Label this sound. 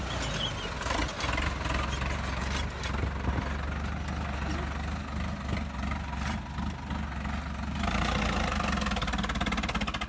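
tractor engine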